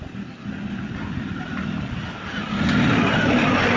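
A motor vehicle going past close by, growing louder over about three seconds and loudest near the end.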